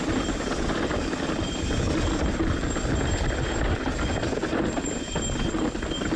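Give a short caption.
Mountain bike rolling fast down a dirt and rock trail: a steady rumble and chatter of tyres and frame over the rough ground, mixed with wind buffeting on the microphone.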